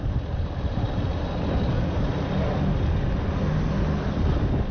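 Motorcycle engine running as the bike rolls along at low road speed, with wind rumbling on the helmet-mounted microphone.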